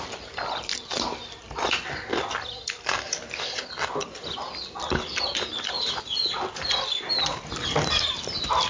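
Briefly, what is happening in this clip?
Two people eating fish khichdi with their hands: wet chewing and lip-smacking, with fingers mixing rice on steel plates, heard as a string of short smacks and clicks.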